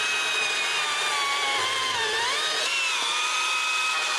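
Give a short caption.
STIHL MSA 161 T battery top-handle chainsaw, its brushless motor running with a steady high whine while it saws through a wooden beam.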